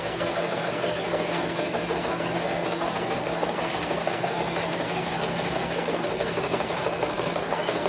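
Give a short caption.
Jensen 75 toy live steam engine running steadily, a fast even clatter of its piston and flywheel as it drives a small pie-pan carousel through a belt made of hair ties and staples, over a steady low hum.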